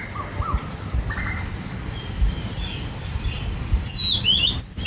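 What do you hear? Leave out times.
Oriental magpie-robin singing.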